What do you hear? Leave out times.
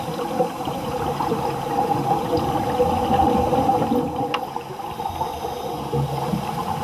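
Scuba divers breathing through their regulators underwater.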